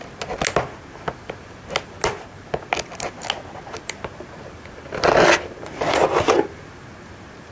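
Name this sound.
craft knife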